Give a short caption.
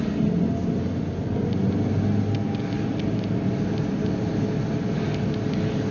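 Steady engine and road noise heard from inside a moving car driving through town traffic, with passing motorcycles.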